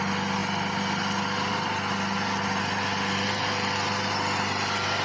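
Small motor running steadily with a constant hum, its pitch holding level, typical of a mini tractor running.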